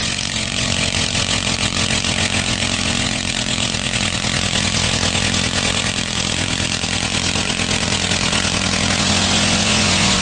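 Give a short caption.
Small garden tractor engines running steadily on a pulling track.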